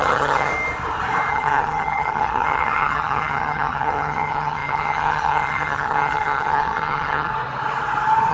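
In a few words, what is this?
forklift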